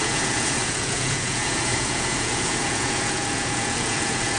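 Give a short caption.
1996 Jeep Cherokee XJ engine idling steadily while Seafoam is poured slowly into its open throttle body to break up carbon build-up blamed for spark knock.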